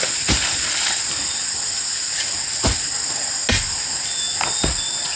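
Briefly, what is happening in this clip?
Forest insects, crickets or cicadas, shrilling steadily at two high pitches, with two short rising chirps.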